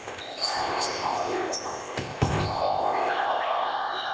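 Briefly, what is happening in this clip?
Dodgeball play in a gymnasium: players shouting, rubber balls thudding off bodies and the floor, and sneakers squeaking on the gym floor. The sound echoes in the large hall.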